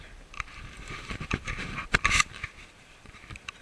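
Scattered sharp clicks and scraping close to the microphone, with a short stretch of rustling about a second in.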